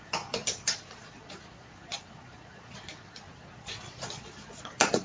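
A sheet of card paper tearing along a freshly rolled perforation line: a string of short, irregular crackling ticks as the small paper bridges snap, growing denser and louder near the end.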